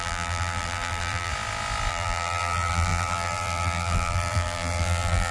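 Handheld cordless electric tyre pump running steadily with a whine as it inflates a bicycle tyre toward 2.5 bar, growing a little louder near the end.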